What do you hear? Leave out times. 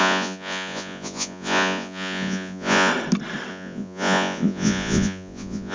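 A person moving on foot through tall grass, breathing hard.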